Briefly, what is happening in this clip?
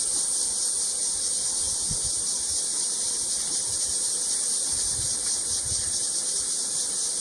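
Chorus of insects in the bush: a steady, shrill, high-pitched chirring with a fast, even pulse that never lets up.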